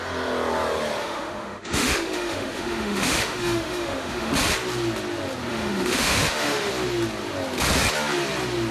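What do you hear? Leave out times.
Custom 3.6-litre two-stroke V8 in a gutted Volvo 122 Amazon, revved hard again and again, its pitch climbing and dropping with each rev and with sharp pops between revs.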